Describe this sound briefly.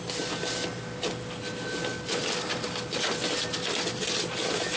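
A printed paper sheet being folded along its creases into a small booklet: quiet, irregular rustling and crackling of paper.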